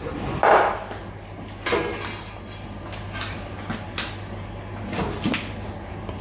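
Stainless steel saucepan and spoon clunking against a stainless steel mixing bowl as a thick cooked cornstarch and condensed-milk mixture is poured, a sharp knock with a short ring about half a second in and a few quieter knocks after.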